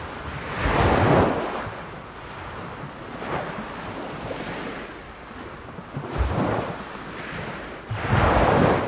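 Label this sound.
ocean waves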